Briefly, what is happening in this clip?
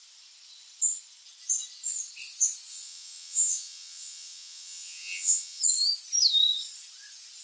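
Black-capped chickadees calling.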